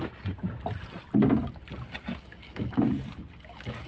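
Gill net being paid out by hand over the side of a small fishing boat: irregular rustles and knocks of the net and hands against the hull, with one sharper knock about one and a half seconds in.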